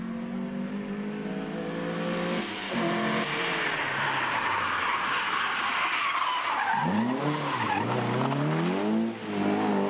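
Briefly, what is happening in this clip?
Rally car engines revving hard, the pitch climbing and dropping sharply again and again as the drivers change gear, one car after another.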